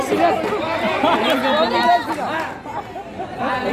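Several spectators talking and calling out over one another close to the microphone, the chatter dipping briefly about three seconds in.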